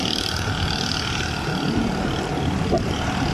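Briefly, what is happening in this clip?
Motor vehicles passing on the road alongside, about five going by one after another, each swelling and fading, some with an audible engine note, over a steady background rush.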